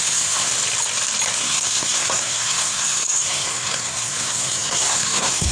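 Mutton and masala frying in a pan with a steady sizzle, as a spatula stirs it with scattered scrapes and taps against the pan, while the paste is being worked in.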